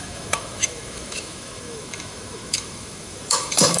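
A few faint metallic clicks of a screwdriver working at the cap of a bottle of Puro Rosé sparkling wine held neck-down in a bowl of water, then near the end two sharp cracks, the louder second one as the cap lets go under the wine's pressure.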